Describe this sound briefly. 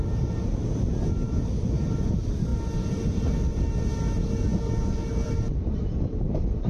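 Passenger express train running at speed, heard from an open door or window of a coach: a steady heavy rumble of wheels and wind rush.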